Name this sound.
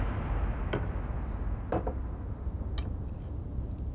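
clock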